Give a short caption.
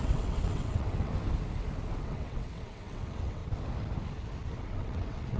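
Wind buffeting the microphone of a handlebar-mounted camera on a moving bicycle, a steady low rumble throughout. A voice starts in the last moment.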